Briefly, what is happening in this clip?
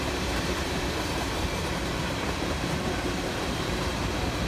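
Freight cars of a mixed freight train rolling past close by: a steady, unbroken rumble of wheels on the rails, with faint steady high tones above it.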